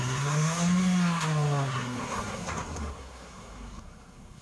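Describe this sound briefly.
Car engine revved with an aluminium exhaust turbo whistle fitted in its tailpipe.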